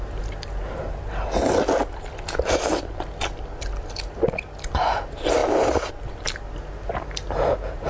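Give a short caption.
Close-miked eating of saucy glass noodles.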